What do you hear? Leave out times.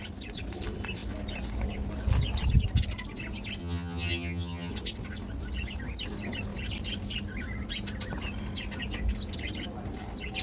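Small birds chirping in quick, repeated bursts, over a steady low hum.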